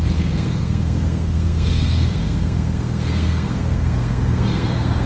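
A man breathing in and out through his nose with his cheeks held full of air: about four soft nasal hisses, roughly one every second and a half. This is the first exercise of didgeridoo circular breathing, where the breath runs separately from the air held in the cheeks.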